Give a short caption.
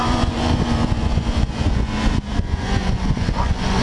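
Triumph Daytona 675's inline three-cylinder engine under hard acceleration through quick upshifts.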